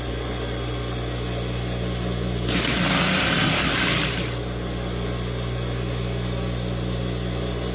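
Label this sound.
sewing machine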